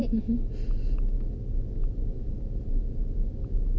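Cabin rumble of a Land Rover Discovery 3 driving on beach sand: a steady low drone of engine and tyres. A voice trails off in the first half-second.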